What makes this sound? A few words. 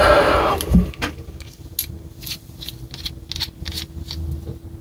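seat post clamp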